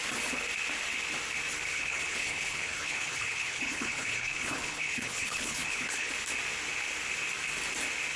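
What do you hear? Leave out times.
A box cutter scraping and clicking along packing tape on a cardboard box.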